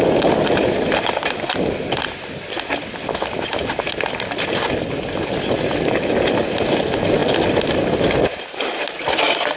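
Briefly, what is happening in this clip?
Mountain bike ridden fast over dirt singletrack, heard from a camera mounted on the bike or rider: tyre noise on dirt with scattered knocks and rattles from the bike over roots and bumps.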